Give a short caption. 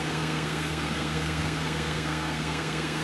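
Steady low hum under an even hiss: background room noise.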